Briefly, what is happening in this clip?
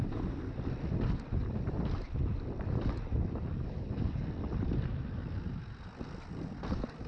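Downhill mountain bike rattling and clattering over cobblestones and rough paving at speed, with wind rumbling on the camera's microphone.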